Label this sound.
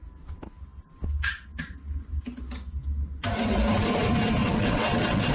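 bandsaw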